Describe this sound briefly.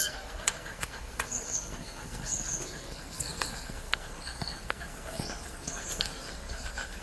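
Beagle puppy panting quietly, with scattered faint clicks and brief high chirps in the background.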